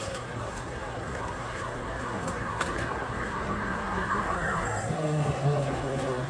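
Emergency vehicle siren in a fast repeating yelp that stops about four and a half seconds in, with a sharp crack about two and a half seconds in.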